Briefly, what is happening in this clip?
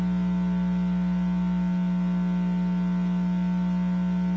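A steady electrical hum: one low tone with fainter higher tones stacked above it, and no other sound.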